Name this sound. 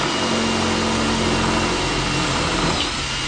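power drill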